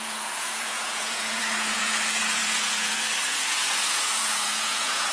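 Model trains running around the track: a steady whir from the small electric motors and wheels on the rails, with a constant low hum underneath.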